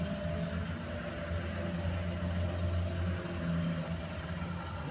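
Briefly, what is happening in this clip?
Diesel-electric locomotive's engine running at idle, a steady low hum, while it waits to depart.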